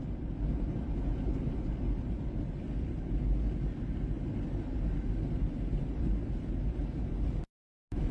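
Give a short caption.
Steady low rumble of a car driving, heard from inside the cabin.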